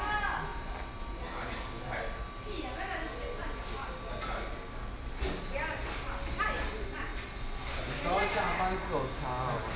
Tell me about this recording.
In the fast food restaurant, McDonald's, Please turn up the volume, Binaural recordings, Zoom H4n+ Soundman OKM II